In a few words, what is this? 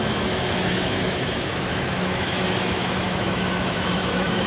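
airplane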